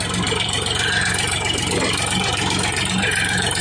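Tractor diesel engine running steadily at low speed while it pulls a potato planter across the field.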